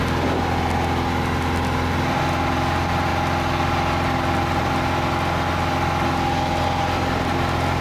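Piper PA-28 Warrior II's four-cylinder Lycoming engine and propeller running steadily in flight, an even drone with no change in pitch.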